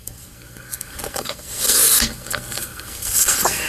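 A sliding paper trimmer's cutting head is drawn along its rail, slicing a thin strip off a sheet of printed paper. It makes one short swish about two seconds in that ends in a sharp click.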